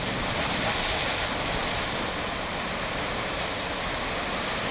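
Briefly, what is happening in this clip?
Ocean surf surging and washing through a narrow rock inlet: a steady rushing.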